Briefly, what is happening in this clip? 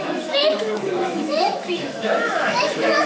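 Children's voices talking and calling out, overlapping.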